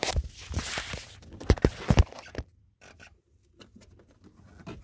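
Plastic clicks and knocks of a relay being pushed into its socket under a truck's dashboard, the loudest three close together about two seconds in, then only faint taps.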